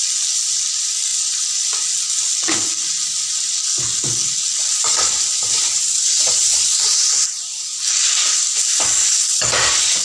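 Potato and paneer stuffing sizzling in a metal kadhai, a steady frying hiss. From about two and a half seconds in, a slotted metal spatula scrapes and knocks against the pan as the mix is stirred. Near the end, a potato masher presses and clinks against the pan bottom in quick strokes.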